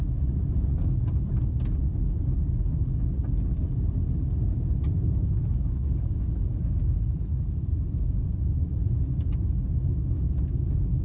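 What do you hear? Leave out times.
Steady low rumble of a car driving on a wet gravel road, heard from inside the cabin: tyre and road noise with the engine underneath, and a few faint ticks scattered through.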